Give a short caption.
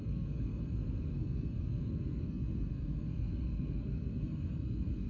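Cabin noise inside a Boeing 737-700 on its descent to land: a steady low rumble of CFM56-7B turbofan engines and airflow, with a faint steady high whine over it.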